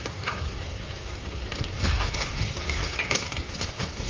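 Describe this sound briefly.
Pork ribs sizzling and crackling in their own rendered lard in a frying pan, with a few sharper knocks as onion slices drop in and a spatula stirs the meat.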